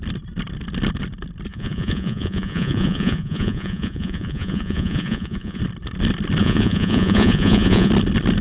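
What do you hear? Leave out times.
Wind rushing over the microphone, with tyres and frame rattling on a dirt road, as a dog-pulled bike gets moving and picks up speed.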